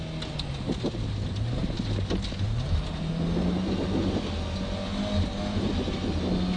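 Volvo 940 rally car's engine heard from inside the cabin, dropping in pitch as the car slows for a tight hairpin on gravel about a second in, then rising again as it accelerates out, over steady road noise with a few sharp knocks.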